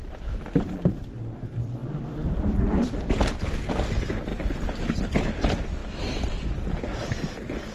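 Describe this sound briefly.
Mountain bike riding down a loose, rocky dirt trail: wind buffeting the microphone and tyres crunching over loose dirt, with frequent sharp clatters as the bike hits bumps.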